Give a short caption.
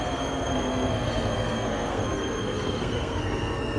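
Metro train running into a station and braking to a stop: several whining tones fall slowly in pitch over a steady rumble.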